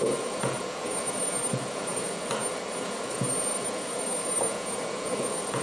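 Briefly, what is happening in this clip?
Mitsubishi MELFA RV-3SB six-axis robot arm running as it draws with a pen: a steady whirring hum from its servo drives, with frequent small irregular clicks and taps as the arm moves and the pen works on the paper.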